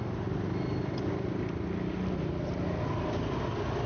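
A motor vehicle engine running close by: a steady, low rumble.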